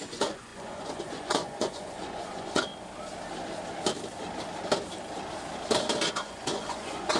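Metal ladle and spatula clanging irregularly against a carbon-steel wok while rice noodles are stir-fried, about a dozen sharp strikes over a steady frying hiss.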